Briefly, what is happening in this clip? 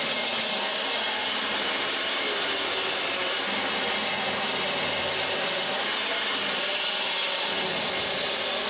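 Ryobi cordless drill spinning a rasp bit, grinding out the edge of the deadbolt strike opening in a security screen door frame to clear the bolt. It runs in long stretches with three brief stops.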